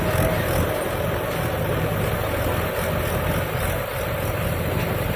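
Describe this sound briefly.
Mahindra 415 DI tractor's four-cylinder diesel engine running steadily under load as it tows a trolley heaped with soil.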